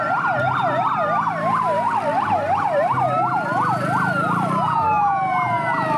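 Fire engine sirens: a fast yelp sweeping up and down about three times a second, overlapped by slower wails that rise and fall over several seconds, with a low engine rumble underneath.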